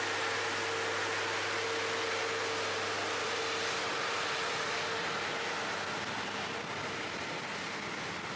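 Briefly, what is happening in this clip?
Vehicle driving along a road.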